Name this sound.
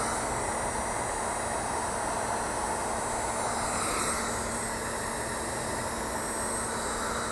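heat gun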